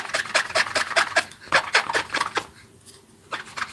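A Simply Shammy stamp-cleaning cloth rubbed quickly back and forth over clear stamps on an acrylic block, wiping the ink off. The swishing strokes come about six a second, stop briefly about three seconds in, then start again.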